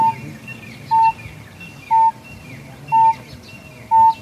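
Yo-Yo test app countdown beeps from a Bluetooth speaker: a short high beep once a second, five times, counting down to the start signal. Birds chirp faintly in the background.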